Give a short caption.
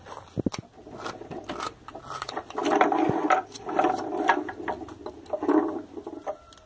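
Small knife scraping and shaving a wooden ground-dove (rolinha) bird call by hand, in repeated short strokes with sharp little clicks of the blade on the wood.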